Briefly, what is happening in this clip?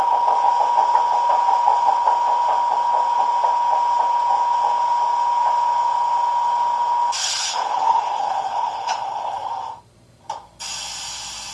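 Sound-fitted OO gauge Heljan Class 25 model playing a recorded Sulzer diesel idling steadily through its small megabass speakers.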